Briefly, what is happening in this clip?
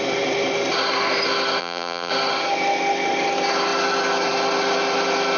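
Metal lathe parting off a turned bar with a parting tool under coolant: a steady run of machine whine and cutting hiss, dipping briefly a few times as the cut goes on.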